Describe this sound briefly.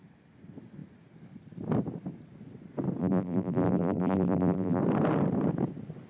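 Wind buffeting the microphone in gusts: a few short surges.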